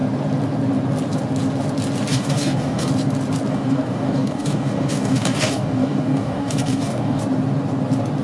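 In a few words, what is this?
dough handling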